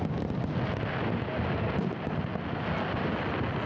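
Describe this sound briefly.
A fireworks display: a dense, irregular run of bangs and crackling from aerial shells and comets.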